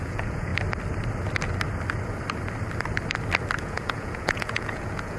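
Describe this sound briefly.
Rain falling on orange trees and flooded ground: a steady wash of noise dotted with many small drop ticks.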